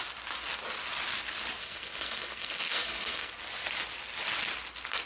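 Clear plastic poly bags crinkling and rustling as they are handled, with a louder crackle about three seconds in and a short sharp click near the end.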